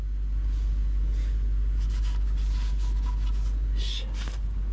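Loud, steady low rumble, with scattered light knocks and rustles of hands checking the newly fitted oil filter and drain plug for tightness.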